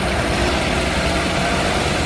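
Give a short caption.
Engines running at a log-recovery site.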